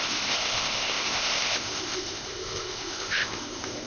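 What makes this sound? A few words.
frying food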